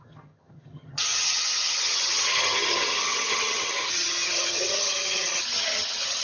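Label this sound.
power tool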